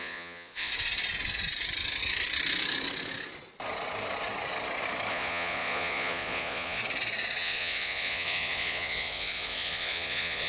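A 16mm-scale live-steam garden railway locomotive running, a rapid rattling chuff with steam hiss and wheel clatter on the track. The sound cuts off abruptly about a half and three and a half seconds in, then carries on.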